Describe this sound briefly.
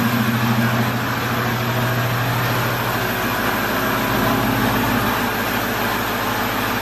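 Ford 6.0 Powerstroke V8 turbo-diesel of a 2006 F-250 idling steadily through a 4-inch straight-pipe exhaust.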